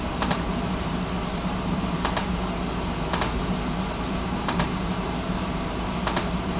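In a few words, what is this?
clicks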